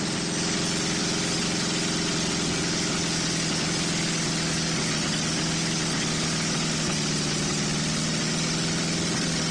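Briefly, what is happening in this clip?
Rebuilt air-cooled VW Beetle flat-four engine (a 1300 block with 1600 cylinders and pistons, a sharp cam and CT heads) running bare out of the car at a fast idle.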